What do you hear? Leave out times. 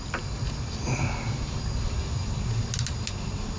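Hand crimping tool worked on a blue butt connector and wire ends.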